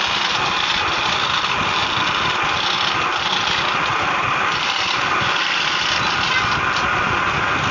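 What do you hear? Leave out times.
Wooden-framed scroll saw running steadily, its fine blade cutting up and down through a thin carved wooden plate along the Arabic lettering: a continuous, even sawing noise.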